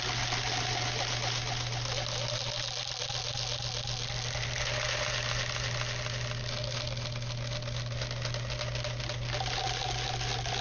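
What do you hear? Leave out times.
Clear plastic drink bottle handled close to a microphone.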